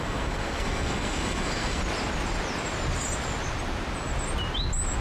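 European robin singing faintly: a few sparse, thin, high notes, the clearest a short rising note about four and a half seconds in, over a steady noisy background with low rumbles near the start and about four and a half seconds in.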